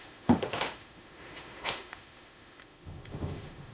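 A handheld OBD-II scan tool being handled: a short knock about half a second in, a sharp click near two seconds, then soft low rumbling.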